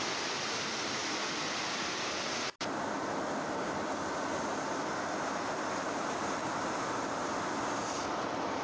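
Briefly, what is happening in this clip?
Row of multi-head computerized embroidery machines running together, a loud, steady, dense mechanical noise.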